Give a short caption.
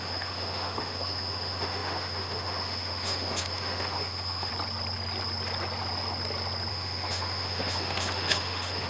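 Small waves lapping on a rocky shore under a steady, high insect trill, with a low steady hum beneath. A dozen or so sharp clicks come scattered through it.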